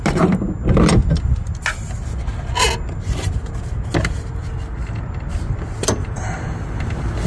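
Hands working in a car's engine bay: a series of sharp clicks and knocks from handling the alternator's wiring connector and the multimeter leads, the loudest about half a second in, over a steady low rumble.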